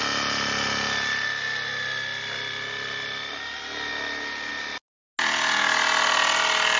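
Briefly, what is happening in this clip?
Corded electric jigsaw running steadily, its motor whining as it cuts a wooden board.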